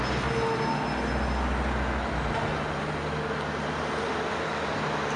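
Freightliner cab-over fire truck's Detroit Diesel 6V92 two-stroke V6 running, a steady low diesel rumble; the low pitch shifts about two seconds in.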